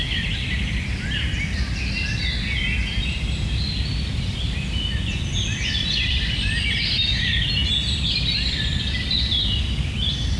Limbourg, Belgium - Forest waking up
Forest quietly waking up, very early on the morning. Ambiance is not noisy, it's appeased. Robin singing on a nearby tree, and distant blackbirds.